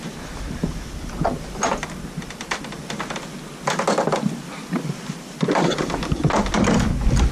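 A series of knocks and thumps, the loudest cluster a little past halfway, over a low rumble.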